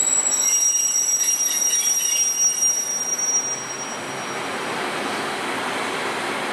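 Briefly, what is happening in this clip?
Class 73 locomotive hauling a Network Rail test train past at low speed, with steady running and rail noise.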